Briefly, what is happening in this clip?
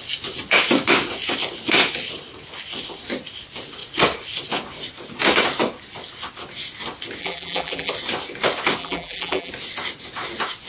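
Doorknob hardware being handled and fitted into a door: irregular sharp clicks and knocks with short bursts of light rattling.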